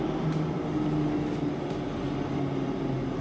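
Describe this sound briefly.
Class 158 diesel multiple unit heard from inside the carriage as it slows for a station stop.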